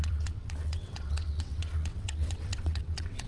bamboo drain, Kodai-ji zen garden, Kyoto - water drop staccato
Kyōto-fu, Japan, 9 November 2014